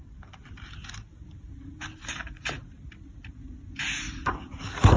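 Paper pages of a picture book being turned by hand: faint ticks and soft rustles, then a louder rustle of paper about four seconds in, with a low thump near the end.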